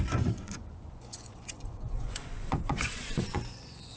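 Light clicks, clinks and knocks of fishing gear and fittings being handled aboard a kayak: a knock at the start, then a scattered run of sharp clicks. A faint thin whine falls in pitch near the end.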